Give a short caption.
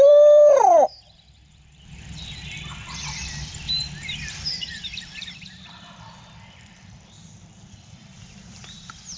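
Bird calls in dawn woods.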